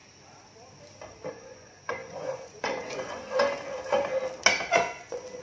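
Wooden spatula scraping and knocking against a nonstick frying pan, starting about one and a half seconds in as irregular strokes that grow busier toward the end.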